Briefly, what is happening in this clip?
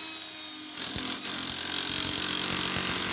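Electric demolition hammer chiselling into a concrete wall, running in long spells with several short stops.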